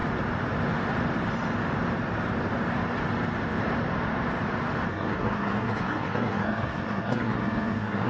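Steady road traffic noise with a continuous low engine hum.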